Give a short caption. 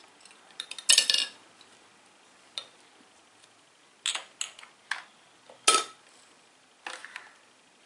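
Glass coffee-maker carafe and its plastic lid being handled on a table: scattered clinks and knocks.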